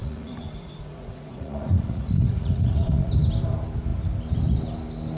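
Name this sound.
bird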